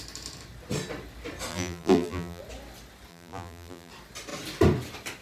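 Scattered light knocks and clicks, a few seconds apart, with faint voice-like sounds in between.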